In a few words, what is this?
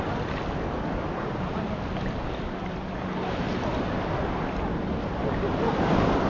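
sea waves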